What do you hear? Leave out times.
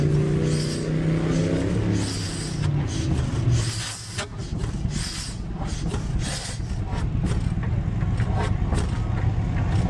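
Antique vertical stationary gas engine starting up.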